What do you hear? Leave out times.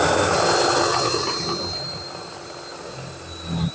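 Power drill spinning up with a rising whine.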